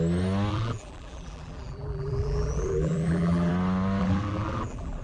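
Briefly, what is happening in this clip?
Mazda FD RX-7's two-rotor rotary engine, fitted with a big BorgWarner single turbo, accelerating hard through several gears, its note climbing with each pull and dropping at each shift. A high turbo whistle rises with the revs and falls away at each gear change.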